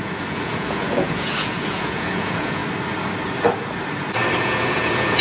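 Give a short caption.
A wooden spatula stirs and knocks lightly against a nonstick pan of simmering fish curry, over a steady rushing background noise.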